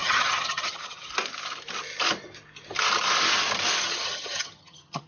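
Rustling handling noise with a few sharp light clicks at a knitting machine, as the knitted fabric hanging from the metal needle bed is handled; the rustling grows louder for a second or two around the middle.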